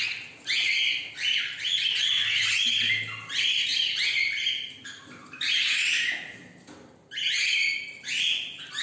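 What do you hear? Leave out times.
Several cockatiels calling and chirping together in loud, overlapping bursts with only brief pauses.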